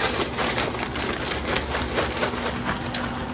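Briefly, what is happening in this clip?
Wood pellets pouring from a bag into a pellet smoker's metal hopper: a dense pattering rattle of pellets, with the bag crinkling.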